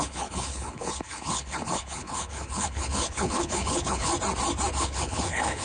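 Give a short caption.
Folding hand saw cutting through a fallen log in steady, rapid back-and-forth strokes.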